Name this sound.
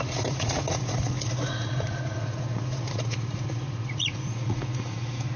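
turkey poult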